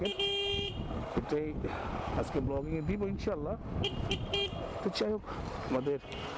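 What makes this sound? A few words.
vehicle horn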